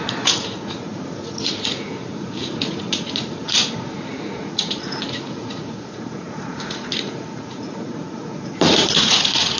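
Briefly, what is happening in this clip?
Kittens playing with a feather wand toy: bursts of rapid clicking and rustling clatter.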